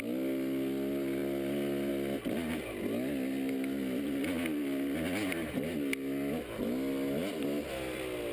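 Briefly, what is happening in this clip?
Yamaha dirt bike engine revving up and falling back again and again through the gears while riding a rough trail.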